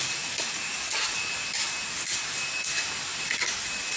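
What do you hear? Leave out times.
Wooden-handled hand hoe chopping into garden soil and weeds.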